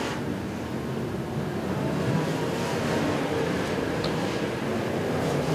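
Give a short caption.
A field of dirt-track modified race cars running laps together, their engines merging into one steady drone with engine notes wavering up and down.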